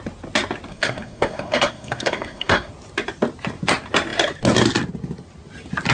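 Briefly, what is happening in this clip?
Irregular plastic clicks, taps and clatters as parts of a plastic toy ramp tower are handled and fitted together.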